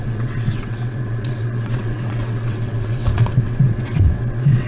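Trading cards being handled and set down on a tabletop: light, scattered clicks and rustles of card stock, busier near the end, over a steady low hum.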